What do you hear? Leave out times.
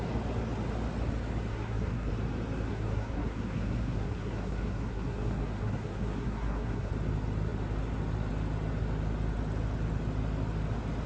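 Piston engine of a light high-wing aircraft droning steadily, heard from inside the cabin.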